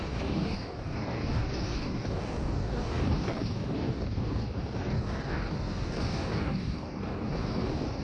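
Wind rushing loudly over the microphone of a camera worn by a skier at racing speed, mixed with the scrape of ski edges on groomed snow through the gate turns.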